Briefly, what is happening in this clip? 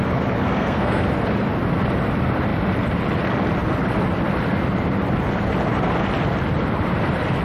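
Wind buffeting the microphone over choppy sea and breaking wavelets, with a steady low drone from the passing bulk carrier's engine beneath it.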